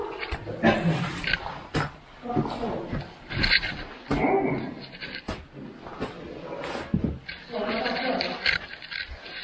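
A caver climbing down a chain over rock: irregular sharp clinks and knocks with scraping, and short grunts and hard breathing from the effort.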